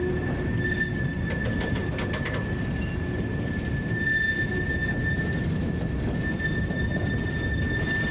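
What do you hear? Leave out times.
Freight train of coal gondola cars rolling past on a curve.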